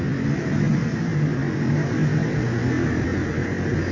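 Steady mechanical drone from a running motor, with an even low hum and a faint high whine.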